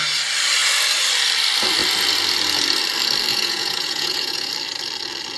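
Angle grinder cutting into a metal part, then taken off the cut about a third of half a second in and left spinning down. Its whine slowly fades and falls in pitch, and it stops with a click near the end.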